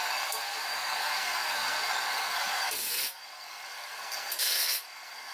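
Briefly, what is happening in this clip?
MIG welder arc sizzling on steel.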